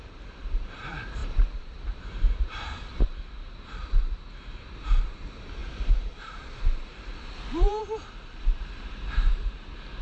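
Shallow whitewater surf hissing around a stand-up paddleboard, with wind buffeting the camera microphone in low thumps about once or twice a second. A short rising pitched call sounds about seven seconds in.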